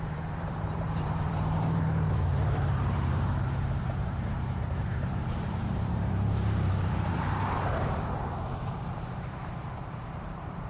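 Durango & Silverton narrow-gauge train running, heard from on board: a steady low drone with the rush of motion over it. It swells twice and drops off sharply just before the end.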